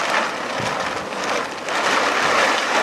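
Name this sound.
tarp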